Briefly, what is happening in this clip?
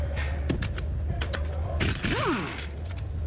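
Cordless impact wrench running in two short bursts on the brake caliper bracket bolts of a front hub, its motor pitch sweeping as it spins up and down, amid metal tool clanks over a steady low hum.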